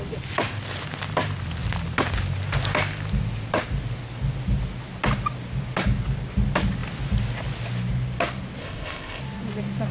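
Machete chopping a wooden branch into firewood: about ten sharp chops, roughly one every second, stopping about eight seconds in.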